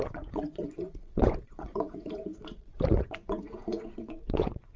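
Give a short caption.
A toddler slurping and sucking Yakult from a small plastic bottle: gurgling liquid and air.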